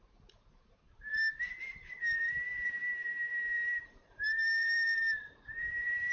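A woman whistling with her mouth, tongue curled into a U and held against her teeth. She whistles three long, steady, high notes starting about a second in; the second note is short and slightly lower.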